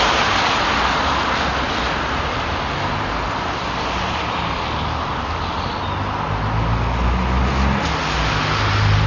Thomas Lewis Way, Southampton, UK - 034 Traffic, Trains, Birdsong, Rain
3 February 2017